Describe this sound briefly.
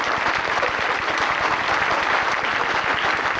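Audience applauding.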